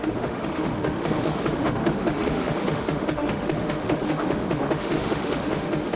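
Fishing boat's engine running steadily at the quay, a rapid, even chugging.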